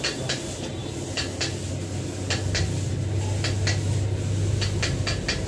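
Metal spatula striking a wok as chowmein is stir-fried: sharp clinks in a steady rhythm, in pairs about once a second, over a steady low hum.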